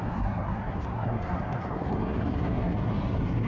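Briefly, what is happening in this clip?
Steady wind rumbling on the microphone, a low even noise with a few faint clicks.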